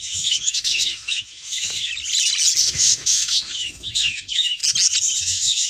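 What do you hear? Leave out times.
A group of budgerigars singing and chattering in a dense, almost unbroken run of high chirps and squawks.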